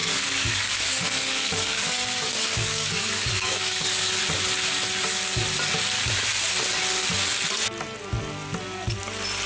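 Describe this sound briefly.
Chicken and potato pieces sizzling in a hot metal kadai.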